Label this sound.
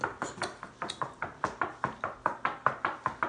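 tapping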